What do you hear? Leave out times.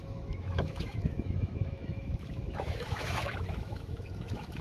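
Water lapping and splashing at the side of a small wooden outrigger boat as a whale shark feeds at the surface.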